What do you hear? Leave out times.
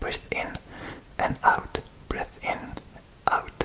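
A man whispering softly in short, quick phrases, with small clicks between them.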